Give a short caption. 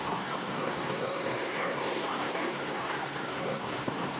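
Steady chorus of insects: a continuous high-pitched shrilling that does not change.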